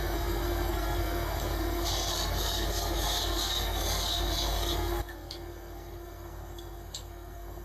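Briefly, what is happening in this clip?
A hand file rasps on wood in runs of scratchy strokes, over a steady low hum.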